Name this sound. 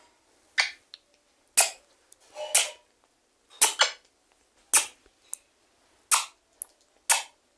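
parrot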